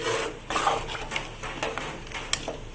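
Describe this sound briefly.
A metal spoon stirring thick dal and mutton in a metal pot: irregular wet swishes, with a few sharp clicks of the spoon against the pot.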